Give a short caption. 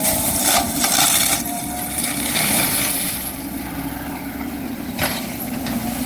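Wacker Neuson ET65 excavator's diesel engine running steadily under load while its hydraulic forestry mulcher spins into brush.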